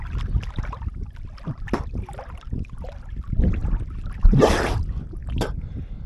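Water splashing as a crayfish trap is handled in the river, with wind rumbling on the microphone. A louder splash comes about four seconds in, and a shorter one just after.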